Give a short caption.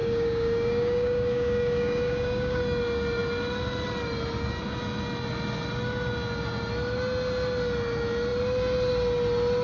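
Electric motors and propellers of a battery-powered V-22 Osprey RC tiltrotor in flight, a steady high whine whose pitch wavers gently up and down.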